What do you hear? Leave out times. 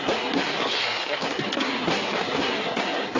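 Fireworks display.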